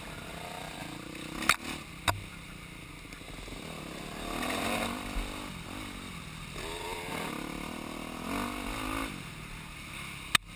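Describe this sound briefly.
Dirt bike engine revving up and backing off over and over as the bike is ridden along a wooded trail. A few sharp knocks cut through it.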